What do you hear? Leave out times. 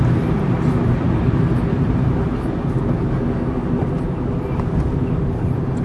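Steady engine drone and tyre rumble of a car driving along a city road, heard from inside the cabin.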